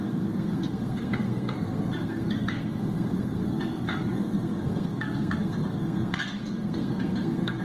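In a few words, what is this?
hand tools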